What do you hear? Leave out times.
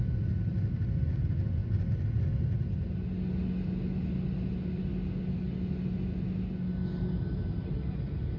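Jet airliner cabin noise at a window seat: a steady, loud low engine rumble.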